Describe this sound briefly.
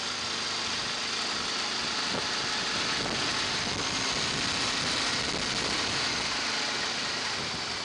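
Motorcycle engine running with wind rush while riding slowly through town.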